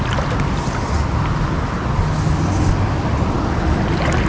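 Steady rush of creek water around a wading angler, with a low wind rumble on the microphone.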